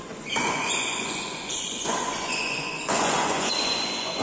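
Badminton rally in an echoing hall: rackets strike the shuttlecock about four times, the hit about three seconds in the loudest, with short high squeaks from shoes on the court between the hits.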